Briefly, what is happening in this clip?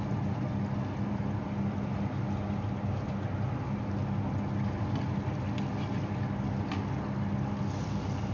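Hot oil bubbling and sizzling steadily as breaded chicken pieces deep-fry in a pot.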